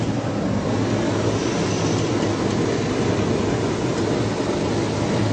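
Industrial brush-type potato washing machine running steadily, a loud, even mechanical hum and rush that cuts off suddenly near the end.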